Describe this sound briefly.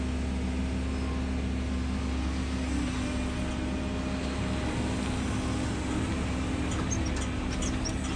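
Excavator's diesel engine and hydraulics running steadily, heard from the operator's cab.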